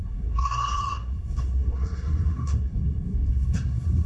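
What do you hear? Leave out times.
Goat doe in labour crying out as she pushes.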